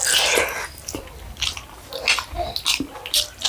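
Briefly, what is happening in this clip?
Close-miked eating: chewing mouthfuls of rice and dal, with many short wet mouth smacks and clicks.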